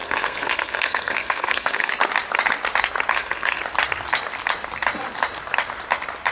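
A small crowd applauding with many overlapping hand claps, thinning out near the end.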